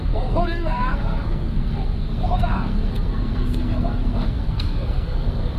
澎湖魚市場, Magong City - Walking in the fish market
Walking in the fish market